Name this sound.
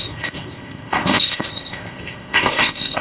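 dog chewing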